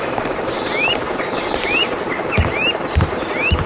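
A bird repeating a short rising chirp about once a second, over a faint outdoor background. Three soft low thumps come in the second half.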